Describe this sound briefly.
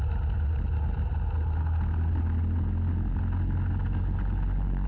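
Racing kart's single-cylinder engine heard from the kart itself at full race pace, its revs rising and falling several times as it accelerates and lifts through the corners.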